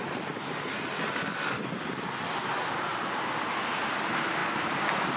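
Steady wind noise buffeting the microphone over the wash of sea waves against shoreline rocks.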